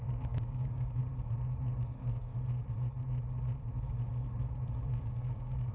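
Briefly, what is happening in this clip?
Wind and road noise on a bike-mounted action camera's microphone while riding: a steady, loud low rumble.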